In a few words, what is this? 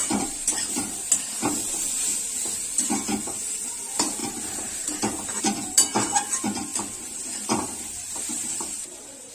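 spatula stirring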